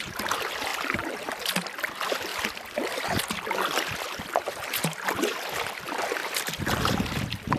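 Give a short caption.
Water splashing and trickling from kayak paddle strokes, full of small irregular drips and ticks.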